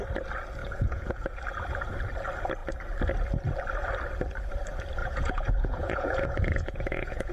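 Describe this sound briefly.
Muffled underwater noise recorded by a camera submerged in the net: a constant low rumble and gurgling water with scattered crackles, and a faint steady hum through it.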